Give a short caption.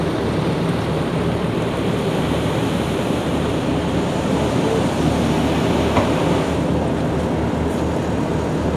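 Asphalt paver and dump truck running steadily while hot asphalt is tipped into the paver's hopper, with a few short clicks.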